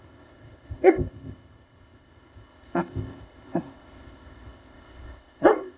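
Boerboel puppy barking four times in short single barks, the first and last the loudest.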